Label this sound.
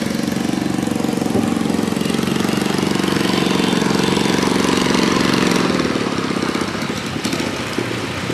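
boat engine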